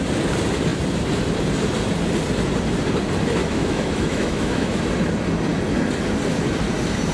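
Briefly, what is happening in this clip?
Freight cars of a Norfolk Southern train rolling past close by: a steady rumble with wheels clacking over the rail joints.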